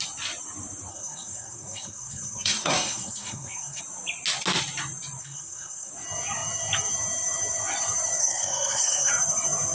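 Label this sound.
cricket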